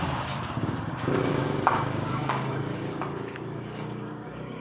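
A motor engine running with a steady low hum that slowly fades away, with a few light clicks and knocks over it.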